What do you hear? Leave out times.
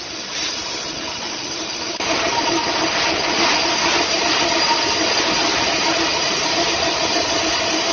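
Large horizontal band sawmill running, its blade cutting through a log: a steady hum with a continuous hiss.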